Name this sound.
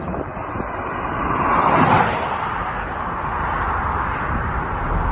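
car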